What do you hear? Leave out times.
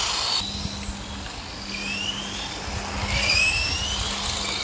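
Electric motors of 1/10 scale Tamiya 4WD RC cars whining, the pitch rising again and again as the cars accelerate past, over a low rumble.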